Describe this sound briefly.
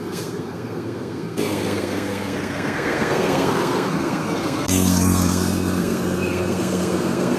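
Heavy diesel trucks driving past one after another, their engines running under load, in several short clips cut together so the sound changes abruptly a few times.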